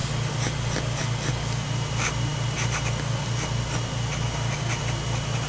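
Sailor Compass fountain pen's steel medium-fine nib scratching faintly across paper in a run of short strokes, over a low steady hum.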